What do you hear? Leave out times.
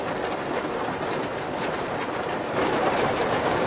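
Heavy rain falling steadily on the car roof, heard from inside the cabin.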